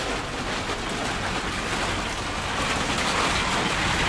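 Plastic shopping trolley's wheels rolling over paving slabs, a steady rolling rattle that grows a little louder toward the end.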